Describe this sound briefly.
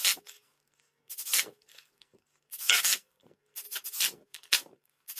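Cordless drill driving wood screws through a pressure-treated 2x4 cleat into 2x6 boards.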